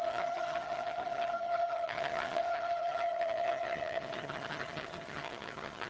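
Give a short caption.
Double-headed ČSD steam locomotives, a class 534.0 and a class 556.0, working a train with steam hissing.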